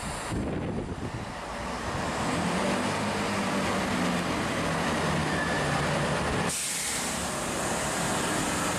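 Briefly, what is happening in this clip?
Underfloor diesel engines of a Class 165 and a Class 166 Networker Turbo multiple unit working hard as the train pulls out of the platform, a loud steady engine drone as the carriages pass close by.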